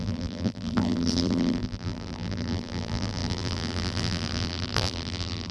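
Steady low rumble of a motor vehicle, heard from inside a car's cabin. A steady hum sounds for about a second, roughly a second in, and a few light clicks and knocks come through.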